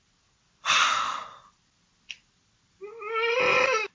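A young woman's breathy sigh about a second in, then near the end a high-pitched squeal held for about a second.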